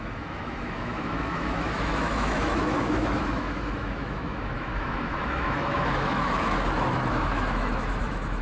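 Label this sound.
road traffic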